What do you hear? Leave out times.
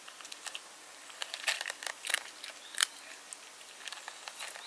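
A cat crunching dry kibble, in short bursts of sharp crunches with pauses between them.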